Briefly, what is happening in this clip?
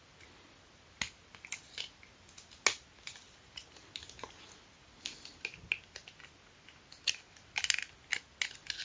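Scattered clicks and taps of a 9-volt battery being snapped onto its clip and worked into the plastic battery compartment of a small blower housing.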